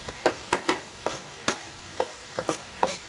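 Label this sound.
kitchen knocks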